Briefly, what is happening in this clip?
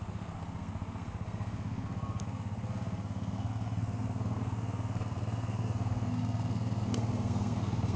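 An engine running steadily at an even pitch.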